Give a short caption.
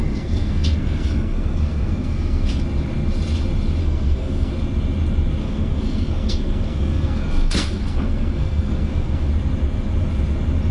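Running noise heard inside a motor car of a JR West 115 series electric train.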